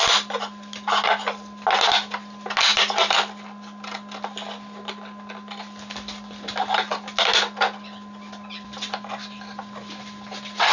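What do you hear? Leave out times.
Wooden boards knocking and sliding on a workbench as they are laid out and marked with a pencil, in scattered clusters of short clatters.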